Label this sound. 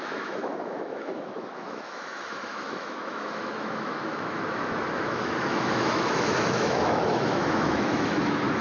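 background noise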